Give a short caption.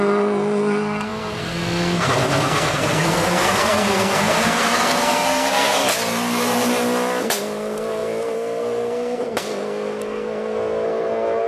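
Renault Clio Williams rally car's four-cylinder engine at full throttle on a hillclimb, revs climbing and dropping back with gear changes. There are two abrupt breaks in the sound, after which the engine is heard again at a different distance.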